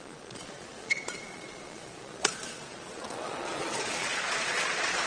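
Badminton rally: racket hits on the shuttlecock and a short shoe squeak on the court about a second in, then one sharp crack of a racket hit near three seconds. After it the crowd's applause and murmur swell as the point ends.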